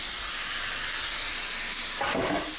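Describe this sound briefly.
Stir-fry of tempeh and vegetables sizzling steadily in a hot frying pan.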